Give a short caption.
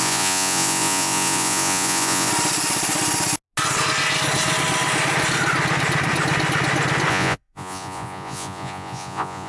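Portable circular sawmill driven by a flat belt from a steam traction engine, running with a steady, loud mechanical noise and a high whine that wavers in pitch.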